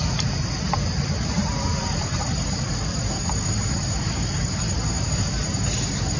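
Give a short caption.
Steady, high-pitched insect drone that holds unbroken throughout, over a low rumble. A few faint clicks and snaps sound now and then.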